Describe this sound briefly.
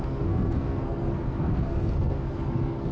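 Wind buffeting the microphone in a constant low rumble, with a faint steady hum underneath.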